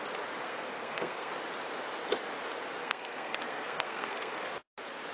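Wood fire burning in a steel fire pit: a steady hiss with scattered sharp crackles and pops from the burning sticks. The sound drops out completely for a moment near the end.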